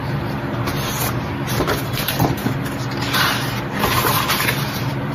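Pages of a thin, slippery children's picture book being turned and flapped: a few soft paper rustles and taps over a faint steady hum.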